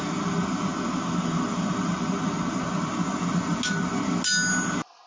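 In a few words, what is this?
hammer and chisel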